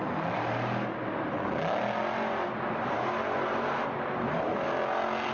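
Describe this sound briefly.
Max-D monster truck's supercharged V8 engine running hard, its pitch rising and falling with the throttle as the truck wheelies and spins on the dirt.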